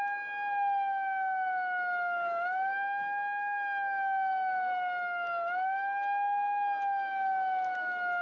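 A siren wailing in a steady repeating cycle: a quick rise in pitch then a slow fall, once about every three seconds.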